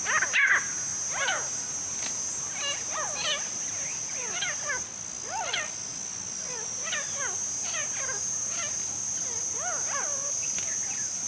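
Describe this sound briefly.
Grey francolins calling: short, sharp, repeated notes throughout.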